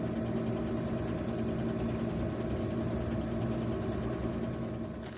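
JCB tractor engine running steadily, heard from inside the cab, under load from the hydraulics as the trailer body is tipped. The hum fades out near the end.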